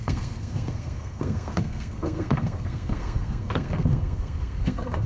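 Steady low rumble aboard a small fishing boat at sea, with a few faint knocks and distant voices scattered through.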